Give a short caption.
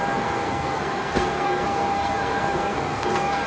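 Steady flight-deck noise inside an Airbus A321 cockpit while it taxis: a constant hum and rush from the idling engines and ventilation.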